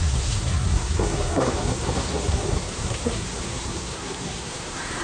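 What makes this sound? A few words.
rumble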